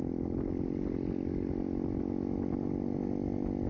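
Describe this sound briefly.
Pit bike's single-cylinder engine running under way, the revs dipping and climbing back again several times as the rider shifts and works the throttle.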